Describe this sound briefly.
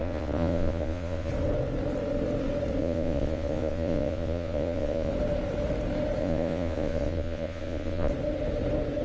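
Wind buffeting the microphone while riding, a dense steady rumble, with a steady high hum underneath.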